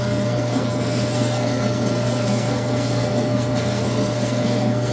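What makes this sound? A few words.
food grinder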